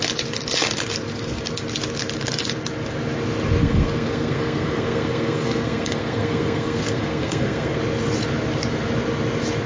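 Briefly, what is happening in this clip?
Foil trading-card pack being torn open and crinkled.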